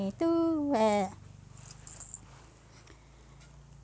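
A woman singing unaccompanied in Hmong, holding stepped notes and ending the phrase with a downward slide about a second in, followed by a pause with faint background sounds.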